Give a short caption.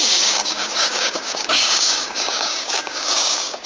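Breathy, hissing sniffs and breaths close to a handheld phone's microphone.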